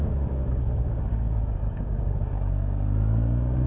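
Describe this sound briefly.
Motorcycle engine running on the road under a rush of wind noise.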